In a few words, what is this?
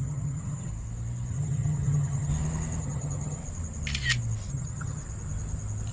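camera shutter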